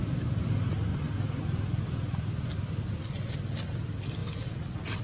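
Wind buffeting the microphone: a steady, uneven low rumble. In the second half come a few light crackles of dry leaves as a macaque walks over the leaf litter.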